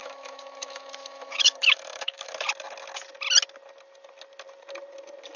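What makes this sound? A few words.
copper wire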